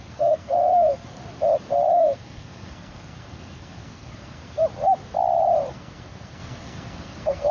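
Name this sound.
dove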